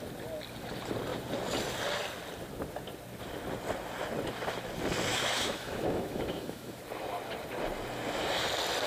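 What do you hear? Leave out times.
Sportfishing boat at sea: a steady low engine hum under wind and water noise, with several gusts of wind buffeting the microphone.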